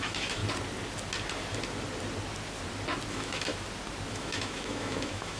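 Metal knitting needles clicking lightly against each other while stitches are knitted and bound off: a scattering of faint, irregular ticks, several close together about half a second in and again around three and a half seconds in.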